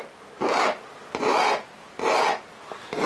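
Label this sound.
pencil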